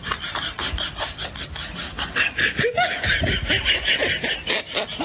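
A person laughing in quick breathy pulses, with louder voiced laughs about two and a half seconds in.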